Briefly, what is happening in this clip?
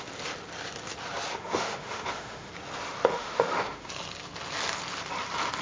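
Tissue paper crinkling and rustling in irregular bursts as it is handled and unfolded, with a few sharp crackles.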